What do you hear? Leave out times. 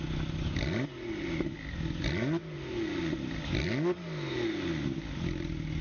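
2016 Porsche 911 Carrera S (991.2) 3.0-litre twin-turbo flat-six through its sport exhaust, revved with the car standing still.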